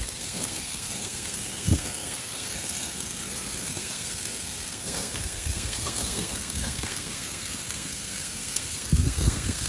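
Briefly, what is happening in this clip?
Pork ribs and chicken legs sizzling over a gas grill's flames, a steady hiss.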